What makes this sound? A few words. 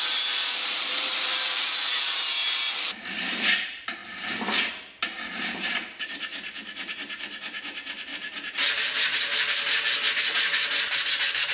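angle grinder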